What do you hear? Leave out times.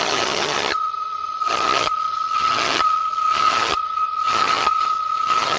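Diesel engines of heavy machinery packing a silage pile run steadily.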